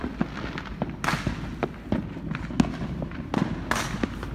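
Neighbourhood fireworks and firecrackers going off in an irregular string of sharp pops and bangs, with two bigger bursts, about a second in and near the end, that trail off. Heard from inside a moving car, with its low engine and road rumble underneath.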